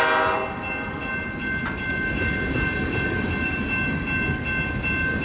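Empty coal cars of a freight train rolling past with a continuous rumble and rattle. A locomotive horn chord trails off in the first second, and a crossing signal bell rings steadily throughout.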